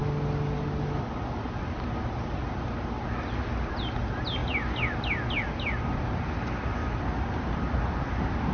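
A bird sings a short series of about six clear downslurred whistles in the middle, over a steady low outdoor rumble like distant road traffic. A guitar note fades out about half a second in.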